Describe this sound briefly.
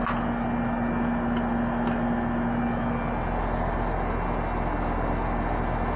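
Air conditioner condensing unit running with a steady hum.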